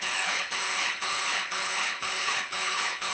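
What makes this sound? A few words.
fire alarm horn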